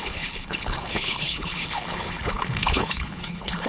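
A spinning reel is cranked to retrieve line against a hooked largemouth bass. The steady mechanical whir comes with many short sharp clicks.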